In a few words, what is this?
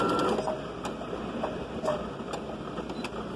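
sewing machine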